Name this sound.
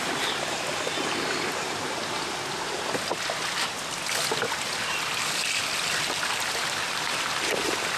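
running water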